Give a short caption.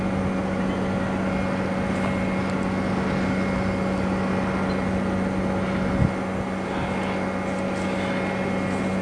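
Steady machine drone.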